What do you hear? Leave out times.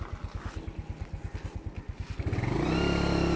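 Yamaha scooter's single-cylinder engine idling with a rapid even pulse.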